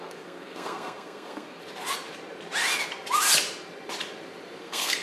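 Steel palette knife scraping oil paint across a stretched canvas in a handful of short strokes, the loudest two in the middle.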